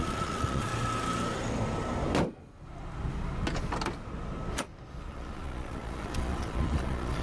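A 1992 Chevrolet Cavalier's 2.2-litre four-cylinder idling as the hood is slammed shut about two seconds in, which suddenly muffles the engine. A few seconds later the outside door handle and latch click and the driver's door opens, and the idle grows louder again.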